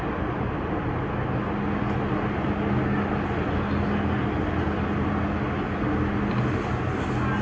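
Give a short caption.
Cabin noise of a Hong Kong MTR Disneyland Resort Line train running: a steady rumble of wheels on the track with a steady low hum from the drive equipment.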